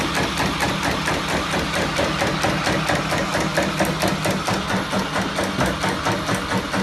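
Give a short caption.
Homemade electric-motor-driven crank and linkage mechanism with a flywheel running at a steady speed, its joints and arms clattering in a fast, even rhythm.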